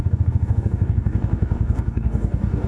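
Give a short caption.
Motorcycle engine running with an even, rapid low thumping pulse while riding slowly.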